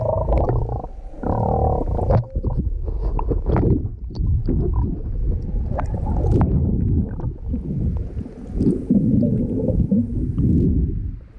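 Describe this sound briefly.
Muffled underwater water noise heard through a waterproof camera housing: water sloshing and bubbling around the case as a swimmer moves, with scattered small clicks and splashes.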